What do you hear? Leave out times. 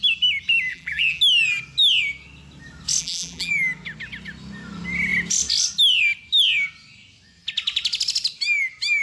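Kapas tembak bulbul singing: phrases of fast rattling trills alternating with runs of quick, falling whistled notes, repeated with short pauses between phrases.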